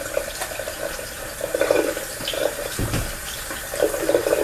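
A steady wash of running water, with irregular wet squelching and rustling as raw chicken thighs and wings are handled and trimmed.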